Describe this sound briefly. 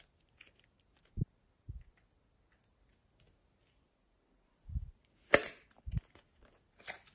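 Slime and putty squeezed and kneaded by hand.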